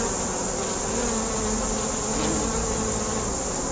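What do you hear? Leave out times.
Honeybees flying around a hive entrance: a faint buzzing of several bees whose pitches waver and overlap.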